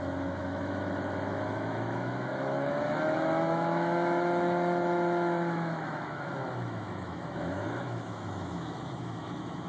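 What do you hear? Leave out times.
Off-road 4x4 engine revving up and easing off in several long swells as it works through deep snow, with a couple of sharp knocks in between.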